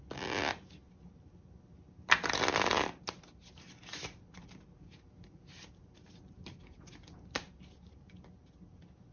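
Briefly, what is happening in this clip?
A deck of playing cards being riffle-shuffled by hand on a padded close-up mat.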